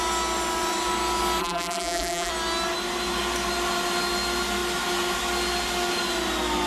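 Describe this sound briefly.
Table-mounted router cutting a decorative profile along the edge of a long board, its pitch dipping as the bit takes the wood.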